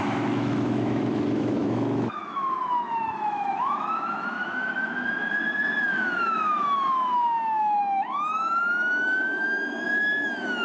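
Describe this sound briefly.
A passing emergency vehicle's engine and road noise.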